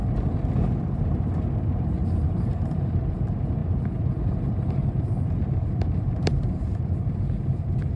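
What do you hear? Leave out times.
City bus running along the street, heard from inside the cabin: a steady engine and road rumble with scattered rattles and knocks.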